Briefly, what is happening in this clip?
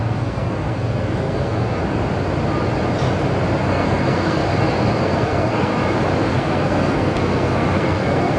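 Steady mechanical rumble with a constant low hum, the sound of running machinery with no distinct events.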